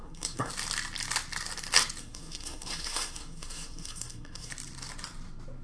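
Foil wrapper of a 2020-21 Panini Select basketball card pack crinkling as the pack is opened and the cards are pulled out, with one sharp snap about two seconds in.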